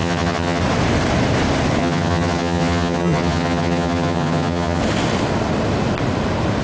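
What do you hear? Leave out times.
Heavy surf breaking and rushing ashore in a steady, continuous wash of whitewater noise.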